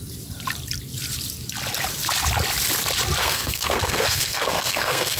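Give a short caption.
Water splashing and trickling in irregular bursts, as water is stirred and poured during fishing.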